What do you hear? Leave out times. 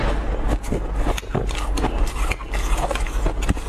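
Crushed ice being crunched and chewed close to a clip-on microphone, a dense run of crackling bites, with a metal spoon scraping and clinking in a glass bowl.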